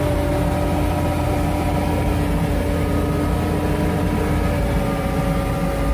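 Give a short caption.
Farm tractor's diesel engine running steadily in the field, with a steady tone that drifts slightly in pitch.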